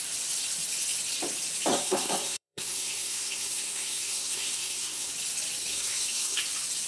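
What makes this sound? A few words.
water tap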